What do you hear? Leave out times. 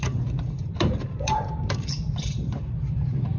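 Steel spanner clicking against the 12 mm oil drain bolt of a Honda Activa 6G scooter as the bolt is tightened back in: a few sharp metal clicks.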